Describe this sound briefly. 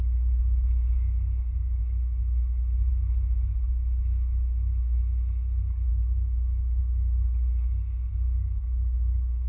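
Small fishing boat's engine running: a steady low rumble that holds through the whole stretch.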